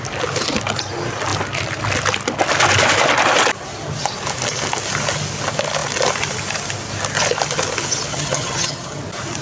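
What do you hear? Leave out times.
Hands squelching and sloshing wet sand in soapy, foamy water, full of small crackles.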